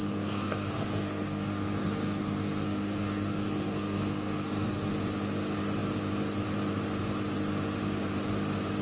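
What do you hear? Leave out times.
Steady electrical hum with a few constant low tones under an even hiss, the background noise of the recording setup.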